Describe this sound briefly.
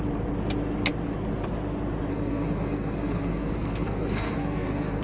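Scania 113 truck's six-cylinder diesel engine running steadily at cruise, heard from inside the cab with road noise, a steady drone with a constant hum.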